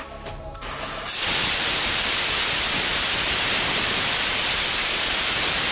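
Aluminium pressure cooker releasing its steam through the weight valve: a loud, steady hiss that starts about a second in and cuts off suddenly near the end.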